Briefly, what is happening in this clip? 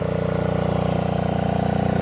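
Honda GX80 single-cylinder four-stroke engine running steadily at constant speed, driving a piston spray pump.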